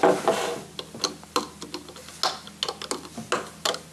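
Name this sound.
loom hook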